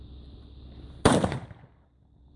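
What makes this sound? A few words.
rifle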